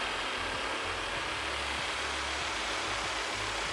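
Black+Decker KS900EKX 600 W jigsaw running at speed setting 4, its blade cutting a curve through thin plywood: a steady, even saw noise.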